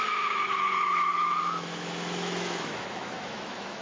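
1971 Plymouth 'Cuda's 440 Six Pack V8 revving hard while the rear tyres spin and give a high, steady squeal. The squeal stops about two seconds in, and the engine keeps running, fading as the car pulls away.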